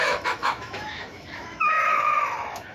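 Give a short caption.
Flock of Kadaknath and Gramapriya chickens calling: short chirps and a few sharp clucks.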